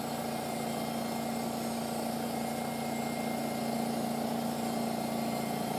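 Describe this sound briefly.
The gas engine of a Norwood LumberMate Pro MX34 portable bandsaw mill runs at a steady speed while its blade cuts through a log.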